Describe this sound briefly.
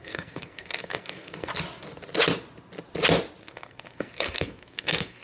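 Plastic Rubik's cube being twisted by hand: about a dozen sharp, unevenly spaced clicks and scrapes as its layers are turned.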